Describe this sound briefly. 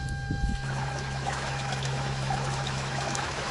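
Scattered clicks and knocks.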